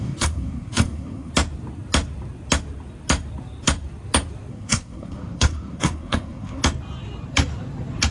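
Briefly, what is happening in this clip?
Hand hammer forging a red-hot iron piece on a steel block anvil.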